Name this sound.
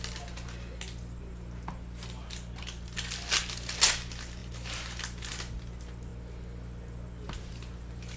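card pack wrapper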